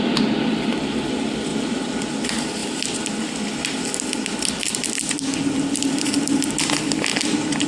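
Food sizzling and crackling in hot fat, with irregular sharp pops that come thicker in the second half. A steady low hum joins about five seconds in.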